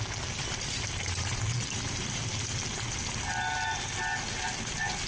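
Chicken curry simmering in a steel pot over a wood fire, a steady low bubbling and hiss, as fresh fenugreek leaves are pressed into it by hand. Near the end a run of short, faint beeps sounds several times.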